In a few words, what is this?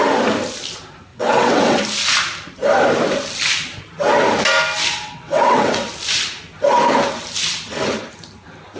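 squeegee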